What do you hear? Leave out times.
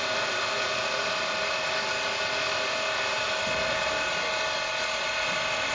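East Broad Top Mikado No. 15 steam locomotive standing with steam up: a steady hiss and high whine.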